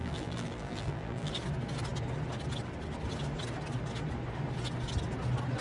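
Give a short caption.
Typing on a computer keyboard: irregular quick key clicks over a steady low background hum.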